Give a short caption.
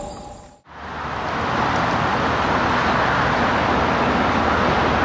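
The intro's tones fade out to a moment of silence.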